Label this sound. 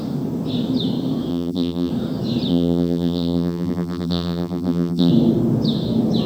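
bird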